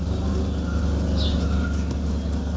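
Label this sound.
hum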